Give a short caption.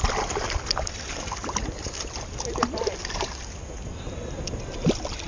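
Water splashing and sloshing at a rocky lake edge as a hooked rainbow trout is reeled in and landed, with scattered clicks and knocks from the spinning reel and rod handling.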